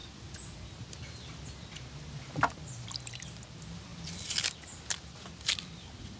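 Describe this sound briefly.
Green banana skins being pried and torn off by hand: a string of short, sharp snaps and crackles as the tough peel comes away, at irregular intervals.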